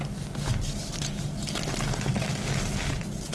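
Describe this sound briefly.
Hands squeezing and crumbling blocks of dyed gym chalk into powder: a dry crunching and crackling with scattered sharp snaps.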